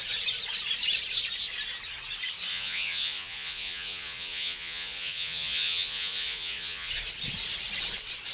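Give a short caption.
A large flock of budgerigars chattering.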